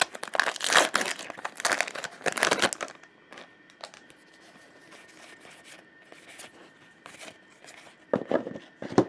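Foil booster pack wrapper being torn open and crinkled for the first three seconds. Then quieter rustling of the trading cards being pulled out and fanned, with a short burst of card handling about eight seconds in.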